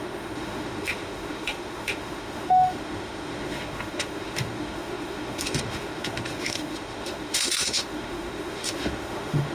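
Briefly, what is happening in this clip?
Hands handling packaged candies and plastic candy toys: scattered clicks and taps of plastic.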